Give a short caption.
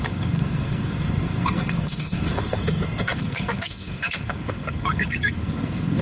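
Baby macaque giving short, high-pitched squeaks and squeals in several bursts, some rising in pitch, over a steady low rumble.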